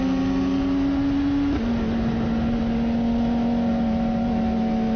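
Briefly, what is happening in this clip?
BMW S1000RR inline-four engine running at steady high revs while riding.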